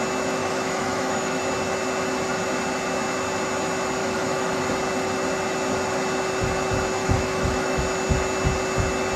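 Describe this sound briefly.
A fan-driven electric motor running steadily, with a rushing airflow hiss and a steady hum.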